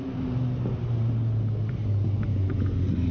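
A vehicle engine running steadily with a low drone and road noise while moving along a street; the drone eases slightly lower in pitch in the second half.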